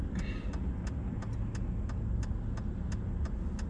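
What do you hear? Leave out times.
Car driving, heard from inside the cabin: steady low engine and road rumble throughout.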